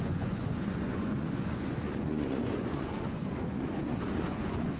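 Strong typhoon wind buffeting the camera microphone: a heavy, uneven rumble that swells and eases with the gusts.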